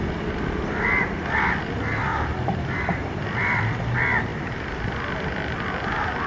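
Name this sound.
bird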